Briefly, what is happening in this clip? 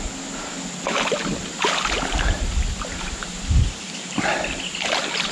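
A hooked bass splashing and thrashing at the surface of shallow river water, in several short bursts.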